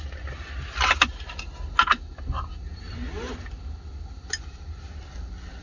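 Handling noises inside a parked car's cabin: a short rustle about half a second in, then one sharp click about one and a half seconds in, the loudest sound, followed by a few faint knocks and a thin click, over a low steady hum.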